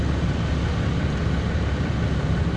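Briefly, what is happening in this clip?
Ram plow truck's Cummins inline-six turbo-diesel idling steadily, a low even rumble.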